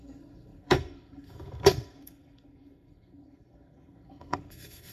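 Two sharp knocks about a second apart, as a heavy dinner plate is set down on a table, then a lighter click, and near the end a fast scraping rub begins.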